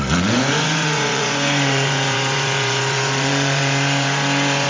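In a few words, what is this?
fire pump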